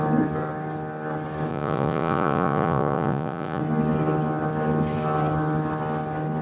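Motorboat engine running steadily under way, a constant drone that holds the same pitch throughout.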